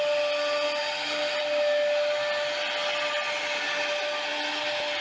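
CNC router spindle routing a wooden door panel: a steady high whine with a continuous hiss of the bit cutting the wood.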